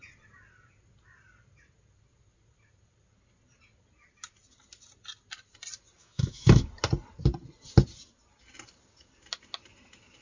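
Kershaw 2032 Esteem slipjoint pocket knife being handled: scattered metallic clicks, then a burst of louder snaps and knocks about six to eight seconds in, then a few lighter clicks.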